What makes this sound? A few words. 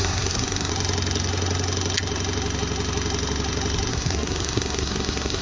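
outboard motor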